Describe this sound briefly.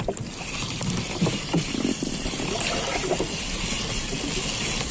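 Water lapping against the hull of a small wooden outrigger canoe, with a few sharp knocks on the boat.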